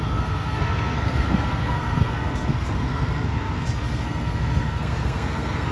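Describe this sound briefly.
A train going by: a steady low rumble with a few steady whining tones, one of which slides lower in pitch as it passes.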